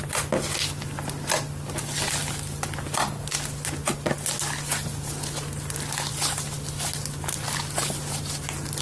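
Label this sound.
slime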